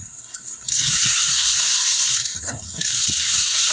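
A bicycle's rear freewheel clicks in a fast, continuous buzz as the rear wheel and cassette spin freely on the stand. It comes in two spells: from about a second in to about two and a half seconds, then again from three seconds on.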